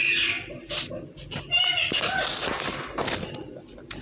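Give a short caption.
Rose-ringed parakeets calling.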